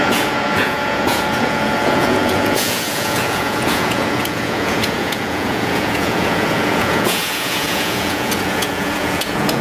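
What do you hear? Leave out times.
Automatic wooden spoon hot pressing machine (ASP-300A) and its metal conveyor running: a steady mechanical din broken by frequent, irregular clicks and knocks as the wooden spoons are handled and carried along.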